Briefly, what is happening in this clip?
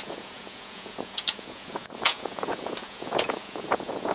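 Light metallic clicks and clinks of hand tools and gate hardware being handled at a wooden gate's lock and bolts, irregular and scattered throughout.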